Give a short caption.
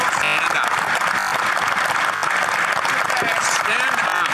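A crowd of members of parliament applauding steadily, with many voices shouting and cheering over the clapping.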